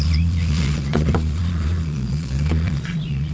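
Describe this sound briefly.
A steady low hum with faint bird calls.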